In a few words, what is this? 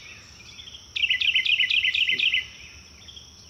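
bird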